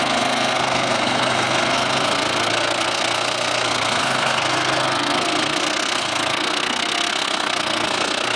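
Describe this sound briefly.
Yamaha ATV's engine running steadily at low revs as the quad crawls slowly over rock, with a few brief dips in the sound.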